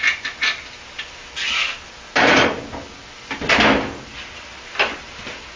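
Off-camera handling noise in a garage workshop: a few clicks, knocks and short scraping clatters of equipment being moved, the two loudest about two and three and a half seconds in.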